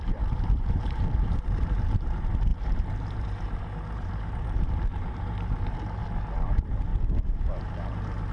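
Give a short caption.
Small fishing boat's motor running steadily at low speed, with wind rumbling unevenly on the microphone.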